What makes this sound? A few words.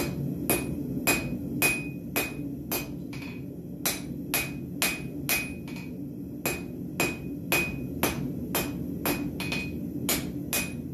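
hammer on anvil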